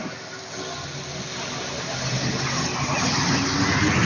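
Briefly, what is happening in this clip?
Classic cars, among them an air-cooled VW Beetle, driving past one after another on a wet road: engines running and tyres hissing on the wet asphalt.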